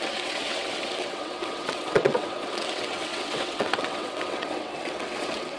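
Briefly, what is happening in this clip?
Homemade dust collector's blower motor running steadily with a whine and hiss of rushing air, its corrugated hose sucking up wood shavings and dust from a concrete floor. Scattered sharp clicks and rattles come as bits are drawn up the hose.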